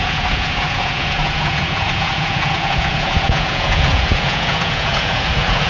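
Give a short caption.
HO-scale Athearn EMD GP9 model locomotive running under a Tsunami 2 sound decoder, its diesel engine sound playing steadily through the model's small speaker.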